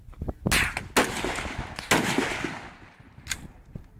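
Three loud gunshots, the second about half a second after the first and the third about a second later, each trailing off in a short echo; a fainter sharp crack comes near the end.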